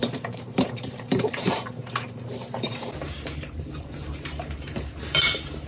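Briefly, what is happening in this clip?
Metal forks clinking and scraping on ceramic plates of fries, cheese curds and gravy.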